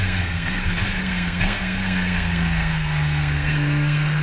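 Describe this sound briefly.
A race car's engine is heard from inside the cockpit at full speed. It holds high revs.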